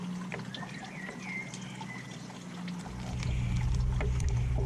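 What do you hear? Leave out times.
Steady trickle of running water under a low hum, with a few faint high chirps.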